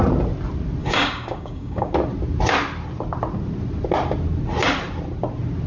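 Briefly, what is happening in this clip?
Chef's knife chopping raw sweet potato on a bamboo cutting board.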